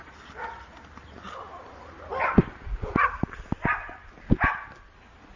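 A small dog barking in short, high yips, about five of them starting about two seconds in, with sharp knocks among them.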